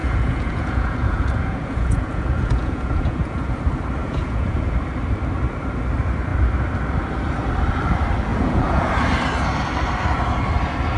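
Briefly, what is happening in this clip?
Steady low roadside traffic noise with a few faint clicks.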